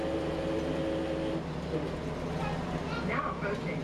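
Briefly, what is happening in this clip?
Cummins ISL diesel engine of a 2010 Gillig Low Floor bus, heard from inside the cabin. It idles with a steady low hum.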